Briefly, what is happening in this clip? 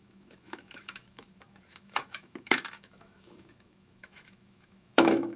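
Scattered hard plastic clicks and taps as a motorcycle helmet's face shield and side pods are handled and removed.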